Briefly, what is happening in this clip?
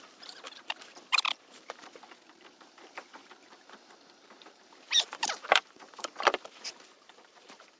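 Close hand-handling of a tangled nylon gill net.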